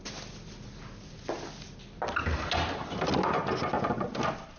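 Rustling and clattering of objects being handled and moved about, with several sharp knocks, starting about two seconds in after a couple of single clicks.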